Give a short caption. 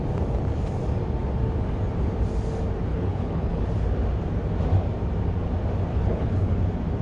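Bombardier T1 subway train running at speed between stations, heard from inside the car: a steady, loud rumble of wheels on rails with a faint whine above it.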